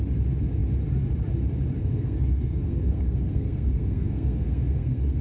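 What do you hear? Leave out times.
Steady loud low rumble of an airliner's cabin noise from its engines and airflow during the landing descent, with a thin, steady high whine above it.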